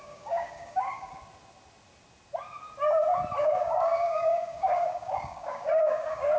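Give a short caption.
A pack of beagles baying on a rabbit's trail, several hounds calling over one another.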